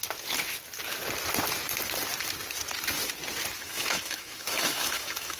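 Footsteps crunching and crackling through dry leaf litter and twigs, in irregular clicks, with a sharper crack about four seconds in.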